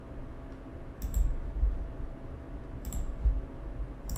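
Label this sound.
computer mouse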